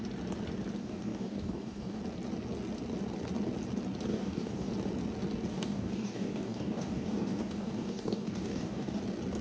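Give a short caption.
Steady rain drumming on a car's windscreen and roof, heard from inside the cabin as a dull, even patter with the odd sharper drop tick.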